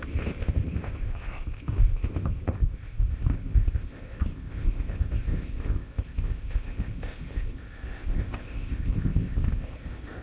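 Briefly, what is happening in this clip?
Mountain bike rolling fast down a rocky dirt trail: wind rushing over the camera microphone and tyre rumble, with frequent knocks and rattles as the bike goes over rocks.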